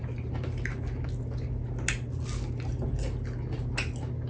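Close-up chewing of French fries, with small wet mouth clicks and two sharper clicks, about two seconds in and near the end, over a steady low hum.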